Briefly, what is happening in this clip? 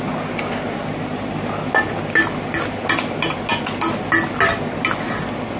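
A metal fork clinking and scraping against a stainless steel mixing bowl while salad is picked up, each clink leaving a short metallic ring.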